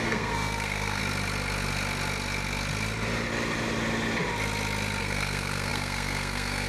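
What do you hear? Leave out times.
Diesel engines of a JCB 3DX backhoe loader and a tractor running under load, as the loader pushes a soil-laden tractor trolley that is stuck in soft ground.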